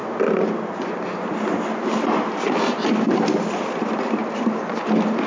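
Iron plant stand frames handled in their cardboard shipping box: scattered, irregular knocks and scrapes of metal rods with cardboard rustling.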